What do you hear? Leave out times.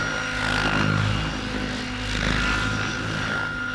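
Electric 700-size RC helicopter (Goblin Kraken 700) flying aerobatics: a steady whine from the motor and rotor, with several loud passes where the pitch swoops sharply.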